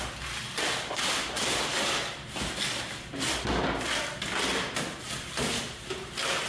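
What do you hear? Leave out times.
Handling noises: a quick, irregular run of thumps, knocks and rustles, as packaging and parts are moved about.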